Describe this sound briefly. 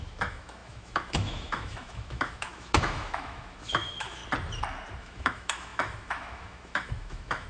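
Table tennis rally.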